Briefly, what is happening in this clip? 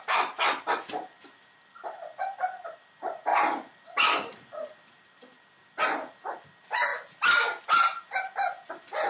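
Four-week-old Entlebucher Mountain Dog puppies barking and yapping.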